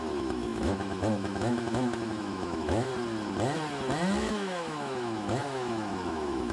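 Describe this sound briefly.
Stihl 056 Magnum II two-stroke chainsaw giving a few short bursts.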